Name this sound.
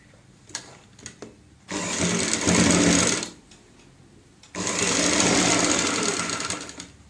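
sewing machine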